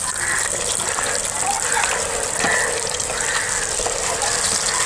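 Battered fish bajji deep-frying in hot oil in an iron kadai, a steady sizzle, with a single light knock about two and a half seconds in.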